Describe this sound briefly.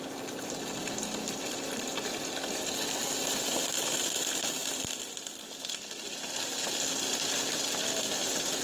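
Whole galunggong (round scad) frying in hot oil with garlic and onion, a steady sizzle as more fish are laid into the pan.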